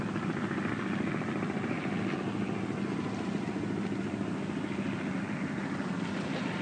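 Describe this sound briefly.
A steady low drone of several held tones sounding together as one sustained chord.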